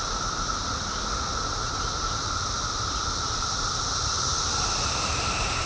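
Chorus of Brood X periodical cicadas: a steady, high droning whine. A higher hiss joins near the end.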